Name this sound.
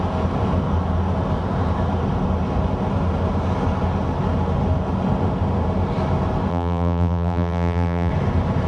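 coach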